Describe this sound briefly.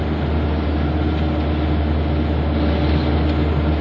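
A BMW car's engine running with road noise, heard from inside the cabin while driving slowly: a steady low drone.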